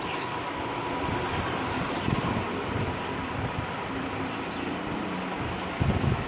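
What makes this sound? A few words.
background hum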